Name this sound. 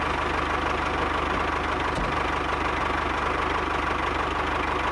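engine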